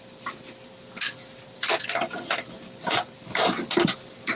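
Irregular light clicks and clacks of clear plastic cutting plates being handled and slid into the feed slot of a hand-cranked die-cutting machine, about ten in all.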